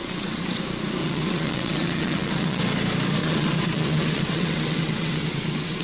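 Distant passing vehicle: a low hum that swells about halfway through and eases off again, with a few faint rustles of dry leaves.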